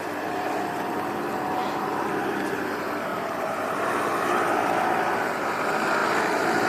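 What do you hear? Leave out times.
A car's engine running as it drives a cone slalom course.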